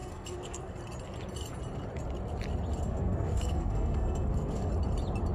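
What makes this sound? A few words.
metal tags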